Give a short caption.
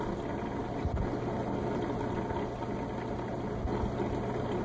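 Reef aquarium equipment running: a steady churning of circulating water over a constant low pump hum.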